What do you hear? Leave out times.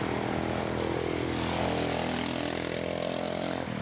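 Road traffic.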